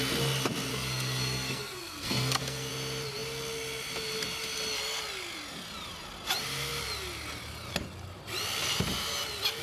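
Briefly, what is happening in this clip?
Battery-powered hydraulic rescue spreader forcing open a car door.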